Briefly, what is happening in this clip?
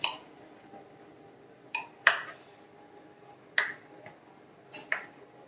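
Kitchen knife cutting through a sheet of thawed puff pastry, its blade knocking down onto the granite countertop in a series of short, sharp clicks, about seven, spaced irregularly.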